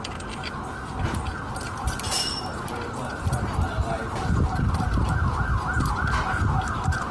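An emergency vehicle siren sounds steadily throughout, sweeping up and down in quick repeated cycles. A few low knocks come in the second half.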